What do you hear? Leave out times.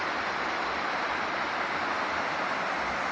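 Steady rush of a mountain brook cascading over rock ledges, running high with snowmelt.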